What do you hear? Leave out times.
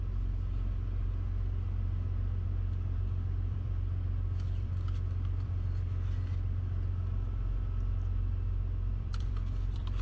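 Semi-truck's diesel engine idling, a steady low rumble heard inside the cab, with a few faint clicks now and then.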